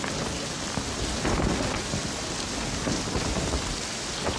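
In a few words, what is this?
horse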